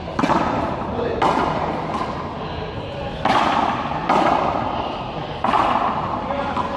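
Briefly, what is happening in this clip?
Hand pelota rally.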